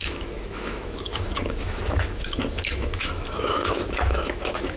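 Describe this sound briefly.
A person eating fish curry with their hands: chewing and biting, with many sharp, irregular clicking mouth sounds.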